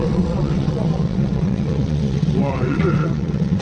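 Street-food stall ambience: a loud, steady low rumble, with a voice briefly past the middle and a couple of sharp metallic taps near the end, as from a spatula on the steel griddle.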